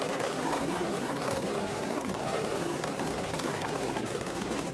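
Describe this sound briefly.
Motorcycle riding at freeway speed: wind rushing over the microphone with engine and road noise.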